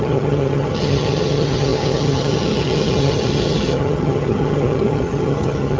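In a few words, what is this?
bottle filler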